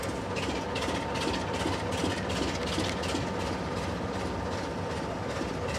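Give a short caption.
Heritage diesel locomotive running under a slow-moving train, a steady engine drone heard from an open coach window, with a fast regular ticking over it.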